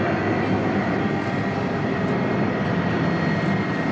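Airbus A330-200's twin jet engines running at taxi power: a steady rush with a thin, high, even whine.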